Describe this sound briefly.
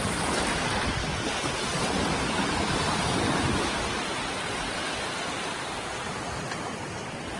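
Small sea waves breaking and washing up onto the shore.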